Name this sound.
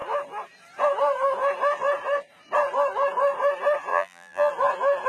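dog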